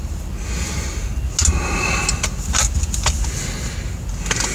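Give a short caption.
Metal hand tools being handled, a screwdriver and a pair of adjustable pliers clicking and clinking: a scattered string of sharp clicks.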